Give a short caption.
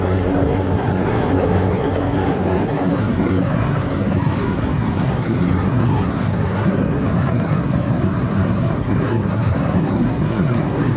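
Motorcycle engine running steadily at road speed under heavy wind noise on the microphone.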